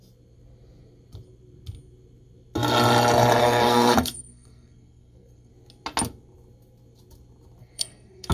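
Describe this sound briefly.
AC resistance welder firing through a copper roll-spot wheel electrode, seam-welding stainless steel mesh onto a stainless sheet.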